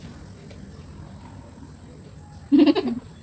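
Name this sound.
laugh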